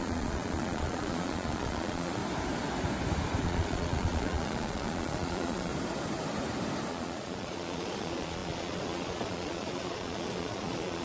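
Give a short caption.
Waterfall pouring down a rock face into a pool: a steady, full rush of falling water.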